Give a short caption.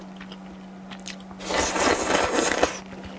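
Close-miked chewing of salmon sushi: wet mouth sounds with many small clicks.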